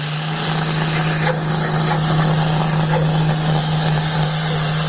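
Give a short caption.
Pulling tractor's engine running hard at high, steady revs through a pull.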